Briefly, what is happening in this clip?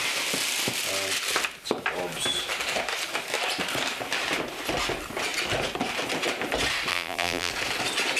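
Packaging being handled and torn open: continuous rustling and crinkling of a padded envelope and cardboard box, with many small scrapes and knocks as an aquarium air pump is pulled out of its foam packing.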